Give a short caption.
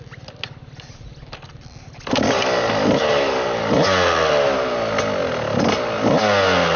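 Yamaha YZ125 single-cylinder two-stroke motocross engine revving.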